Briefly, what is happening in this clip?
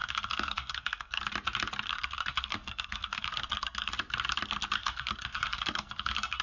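Fast, continuous typing on a Keychron K14 mechanical keyboard with Keychron Mechanical Brown switches, which are tactile rather than clicky.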